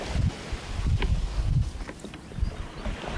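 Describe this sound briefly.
Wind buffeting the microphone in gusts over the wash of small waves breaking on the shore.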